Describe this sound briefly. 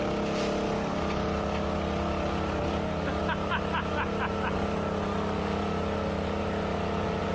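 Tractor diesel engine running hard under heavy load, a loud, steady drone with no change in pitch.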